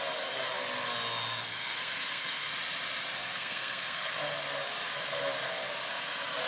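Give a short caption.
Handheld angle grinder with a sanding disc running against the wooden end panel of a cabinet: a steady, loud hiss of abrasive on wood, with the motor's pitch dipping and rising now and then as the disc is pressed and eased.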